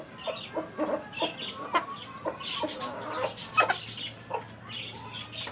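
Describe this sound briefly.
Flock of domestic chickens clucking as they feed, with frequent sharp taps of pecking and a few stretches of hissy rustling.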